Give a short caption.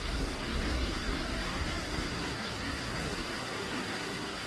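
Small waterfall of modest flow.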